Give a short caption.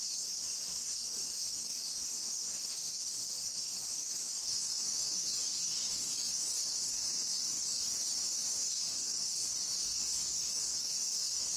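Kaempfer cicadas (niinii-zemi) droning in chorus as one steady, high-pitched hiss.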